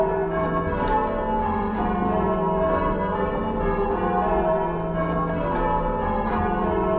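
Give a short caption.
A ring of church bells ringing full-circle in change ringing, heard loud from inside the tower's ringing chamber. The strikes follow one another in evenly spaced descending runs from the highest bell to the lowest, repeated over and over.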